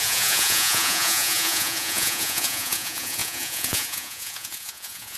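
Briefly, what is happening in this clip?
Sautéed spice paste sizzling in a hot pan as thin coconut milk is poured in from a plastic measuring jug.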